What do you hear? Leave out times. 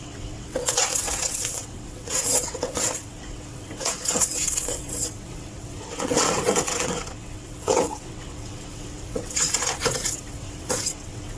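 Gravel top dressing being spooned out of a plastic tub and dropped onto the soil of a small potted cactus: small stones rattling and clinking in a string of short, irregular bursts.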